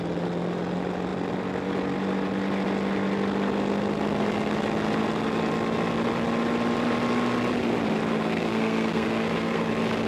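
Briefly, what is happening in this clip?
A 1962 Matchless G50's single-cylinder four-stroke racing engine at full racing speed, heard from a camera mounted on the bike. Its note climbs and falls as the rider accelerates and backs off through the corners.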